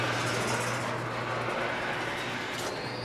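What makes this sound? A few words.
garage door opener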